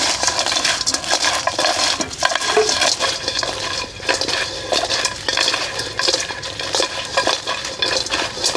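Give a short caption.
Raw crabs being tossed and mixed by hand in an enamel pan, their hard shells and claws clattering and scraping against each other and the pan in a continuous stream of small clicks.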